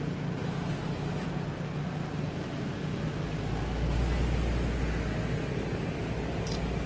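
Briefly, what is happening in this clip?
Steady low engine hum, like a motor vehicle running.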